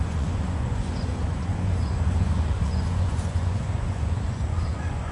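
Wind buffeting the microphone outdoors: an unsteady low rumble, with a few faint high ticks.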